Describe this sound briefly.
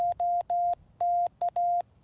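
Morse code on a ham radio.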